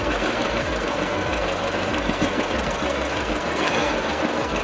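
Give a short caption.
John Deere two-cylinder tractor engine running steadily with an even beat, turning its flat-belt pulley to drive a belt-powered machine.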